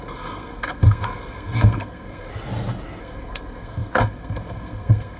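Handling clicks and knocks from a small pointed tool prying at an old multimeter's grey case and the case being slid apart: about five sharp knocks, the loudest about four seconds in.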